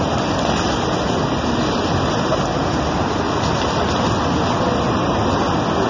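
Steady rushing background noise with a single brief click about half a second in.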